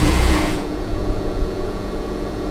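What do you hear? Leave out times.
Industrial single-needle lockstitch sewing machine sewing a seam in short runs.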